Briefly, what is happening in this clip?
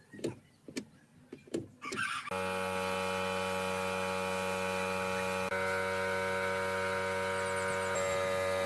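Scattered knocks and clicks of workshop handwork, with a couple of short squeaks.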